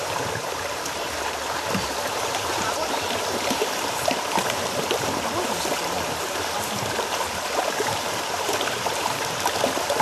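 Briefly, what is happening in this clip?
Water running steadily down a narrow concrete-lined forest channel and spilling over a small step, a continuous rushing and gurgling.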